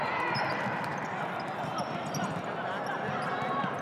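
Basketball game sounds on a hardwood gym court: a ball bouncing on the floor amid the general hubbub of players and spectators' voices.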